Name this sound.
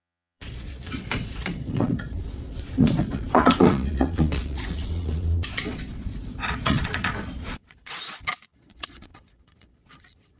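car parts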